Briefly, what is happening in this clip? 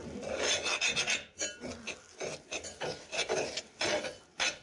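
Metal fork scraping and stirring grainy sugar and honey against the bottom of a pot, a rasping in quick, uneven strokes with a few short lulls. The sugar is only just starting to melt, so it is still gritty under the fork.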